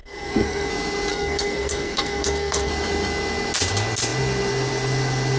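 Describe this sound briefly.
Stick (manual arc) welding.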